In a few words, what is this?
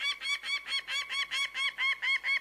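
falcon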